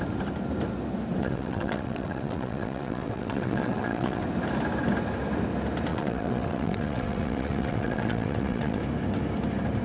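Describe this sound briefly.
Volvo FH 440 plow truck's 13-litre six-cylinder diesel running steadily under load, heard from inside the cab, together with the rushing of the front plow and side wing pushing snow.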